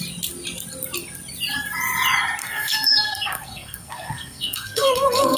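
A rooster crowing once, a call of about a second starting about one and a half seconds in, with another pitched call beginning near the end.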